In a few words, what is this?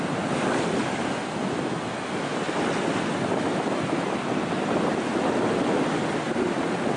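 wind and surf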